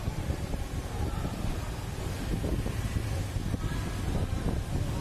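Steady low rumble and hiss with faint, indistinct voices mixed in.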